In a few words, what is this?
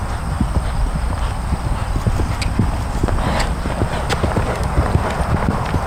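horse hooves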